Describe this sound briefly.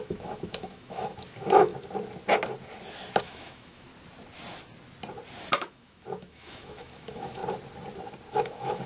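Yarn rustling and rubbing as a large blunt needle is pushed through the loops on a plastic knitting loom and the yarn drawn through after it, with scattered light clicks and a few longer swishes of yarn being pulled.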